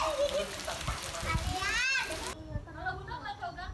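Children shrieking and shouting at play in heavy rain: two high squeals that rise and fall, one at the start and one about two seconds in, over a steady hiss of rain. The rain hiss cuts off abruptly just past halfway, leaving quieter children's voices.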